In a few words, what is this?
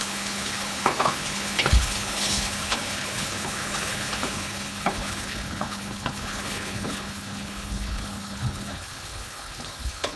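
frying pan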